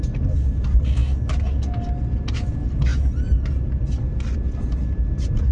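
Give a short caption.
Low, steady rumble of a passenger train coach rolling slowly out of a station, heard from inside the coach, with scattered clicks and knocks from the wheels and the carriage.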